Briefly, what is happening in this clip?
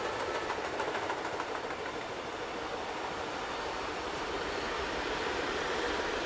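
Electric locomotive hauling a freight train approaching and running past, growing louder.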